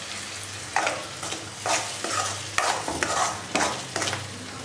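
Tomato purée sizzling in hot oil in a metal kadai as a metal ladle stirs it, the ladle scraping against the pan about once a second.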